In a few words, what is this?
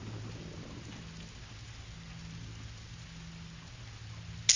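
revolver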